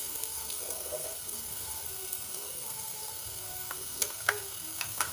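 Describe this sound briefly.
Chopped onion and garlic sizzling in hot oil in a stainless steel pot.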